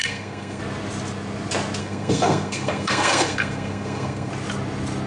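Kitchen handling noises around a glass baking dish: a sharp click just after the start as the broth container is set down, then two brief scrapes around two and three seconds in as the dish is handled, over a low steady hum.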